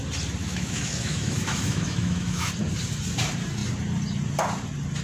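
Steady low engine rumble, with a few short clicks and knocks through it.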